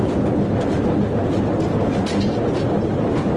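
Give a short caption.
Welger 830 small square baler working under load.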